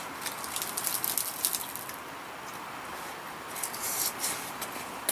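Small clicks and scrapes of chopsticks and an aluminium mess tin being handled while eating, in clusters about a second in and around four seconds in, with a sharper click near the end, over a steady hiss.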